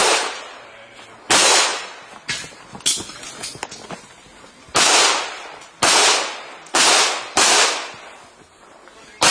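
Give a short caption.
Handgun fired in rapid pairs during an IPSC practical-shooting stage.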